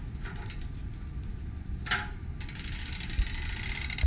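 Hand-wound S70 spring starter being rewound: rapid fine clicking begins about halfway through and carries on, with two dull knocks near the end, over a steady low rumble.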